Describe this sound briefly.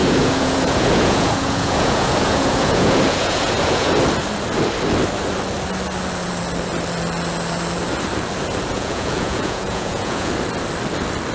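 A radio-control Piper Cub's motor and propeller in flight, heard from a camera on the plane under heavy wind rush.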